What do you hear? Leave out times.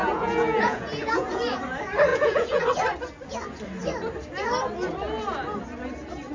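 Speech only: several onlookers chatting close by, their voices overlapping.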